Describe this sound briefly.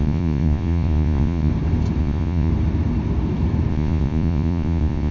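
Volvo FH 500 truck's 13-litre straight-six diesel running steadily on the move: an even low drone mixed with road rumble, with no gear changes or sudden sounds.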